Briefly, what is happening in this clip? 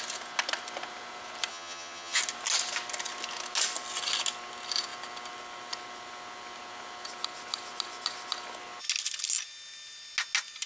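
Grinder grinding weld beads off the face of a thick steel plate.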